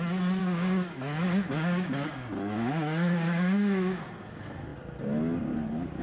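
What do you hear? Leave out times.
Two-stroke KTM 125 dirt bike engine revving hard under load on a rough hill trail, its pitch rising and falling again and again as the throttle is worked.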